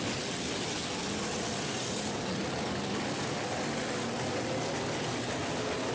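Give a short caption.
Several racing lawnmower engines running hard at once, a buzzing drone whose pitch keeps rising and falling as the mowers lap the dirt track.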